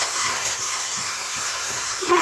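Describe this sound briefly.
Chicken koftas sizzling steadily in hot oil in a deep pot, with a few brief knocks along the way.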